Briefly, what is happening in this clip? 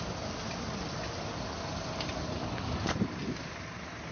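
Stalled traffic of trucks and cars idling in the rain, heard as a steady rumble.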